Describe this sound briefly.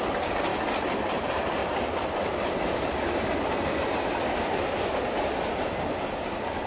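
Freight train cars rolling past close by: a steady rumble of steel wheels on rail.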